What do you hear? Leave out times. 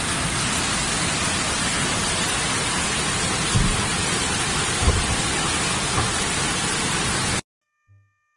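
Muddy flash floodwater rushing down a street in a torrent.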